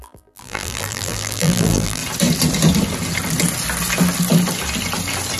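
Hot oil sizzling and crackling around meat pies deep-frying in a stainless steel pot. It starts about half a second in and cuts off abruptly near the end.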